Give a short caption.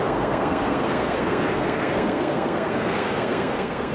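Surf washing onto a sandy beach, a steady rushing noise, with wind on the microphone.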